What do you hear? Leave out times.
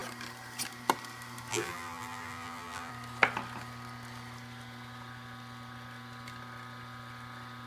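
Horizontal masticating juicer's motor humming steadily as its auger crushes celery and cucumber pieces.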